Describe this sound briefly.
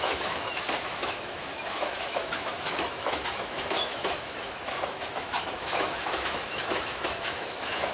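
Loaded freight wagons rolling past, their steel wheels clacking over the rail joints in a steady run of clicks and rumble.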